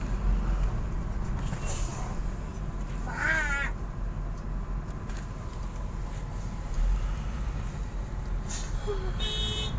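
Steady low rumble of idling and creeping heavy-vehicle engines, heard from inside a bus. About three and a half seconds in there is a short wavering high-pitched call, and near the end a brief high tone.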